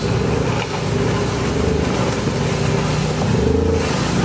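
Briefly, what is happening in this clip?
Chapman ATV flail mower running through brambles and undergrowth, towed by a quad bike: a steady engine drone mixed with the rush of the spinning flails.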